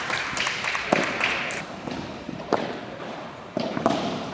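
Padel balls being struck by paddles and bouncing: a handful of sharp, irregularly spaced pops that echo in a large indoor hall.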